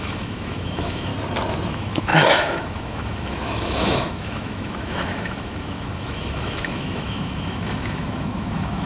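Footsteps walking on grass, with a steady thin high tone behind them throughout. A single loud, short sound stands out about two seconds in, and a softer high hiss follows about four seconds in.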